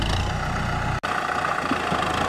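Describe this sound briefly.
Kubota M6040SU tractor's four-cylinder diesel engine running steadily while the tractor works the ground with its front blade and rear disc plough, with a few scattered knocks from the machine and implements.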